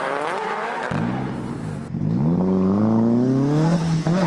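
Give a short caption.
Drift cars' engines revving hard, the pitch climbing and dropping again and again, over tyres skidding and squealing.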